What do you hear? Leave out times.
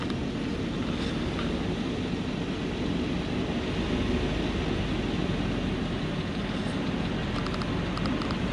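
Diesel truck heavily loaded with acacia wood, its engine running steadily under load as it climbs a steep dirt track.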